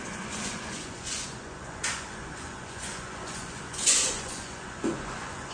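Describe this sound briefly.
Sparse, irregular scrapes and knocks of objects played as improvised percussion, about eight in all.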